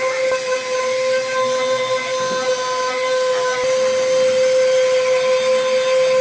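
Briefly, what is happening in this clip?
Electric palm sander running steadily against a hardwood tabletop with a steady whine.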